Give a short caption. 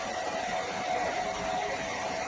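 Horizontal band sawmill cutting lengthwise through a large log.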